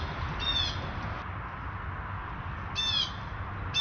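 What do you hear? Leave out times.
Blue jay calling.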